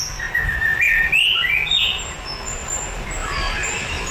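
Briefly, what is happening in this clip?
Birds chirping in quick, high, repeated chirps.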